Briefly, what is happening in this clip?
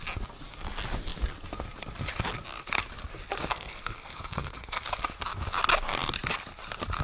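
Long 260 latex modelling balloons squeaking and rubbing against each other as they are twisted and woven by hand: an irregular run of short, scratchy squeaks and crinkles.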